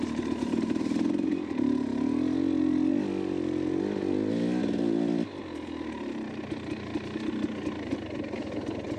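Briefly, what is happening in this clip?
Dirt bike engine running under a rider on rough single-track, the revs rising and falling in a run of up-and-down pitch glides.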